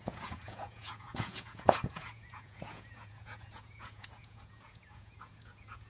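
An Amstaff–Bordeaux Dogge mix dog panting as it plays with a football. A few sharp knocks come through, the loudest about one and a half seconds in.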